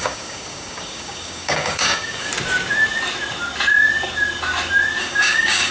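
A person whistling a short wavering high-pitched tune in broken notes, after two sharp knocks about one and a half seconds in.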